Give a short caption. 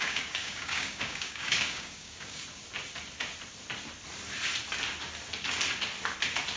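A cloth rubbing back and forth over a whiteboard, wiping off marker writing: a continuous hissing scrub made of quick strokes, with a few brief pauses.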